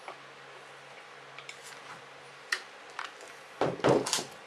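Handling noise from a plastic-bodied Husqvarna 141 chainsaw on a wooden workbench: a few light clicks, then a short burst of knocks and scrapes about four seconds in as the saw is shifted.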